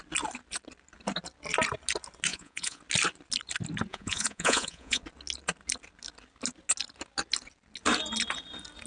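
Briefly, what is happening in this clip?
Two people chewing mouthfuls of dahi golgappe, the crisp fried puri shells crackling and crunching in irregular bursts with wet chewing between them.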